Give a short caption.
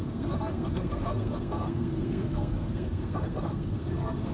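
Steady low rumble of a car's engine and tyres on a snow-packed road, heard from inside the cabin, with a man's voice from a radio talk broadcast going on underneath throughout.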